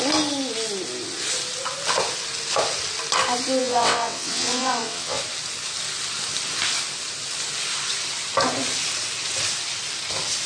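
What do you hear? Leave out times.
Fried noodles sizzling in a metal wok as they are stir-fried: a steady hiss with irregular knocks and scrapes of the utensil against the pan.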